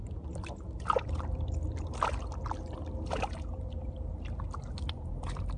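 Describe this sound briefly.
Eels and catfish writhing in shallow mud and water, making irregular wet squelches, slaps and small splashes over a low steady rumble.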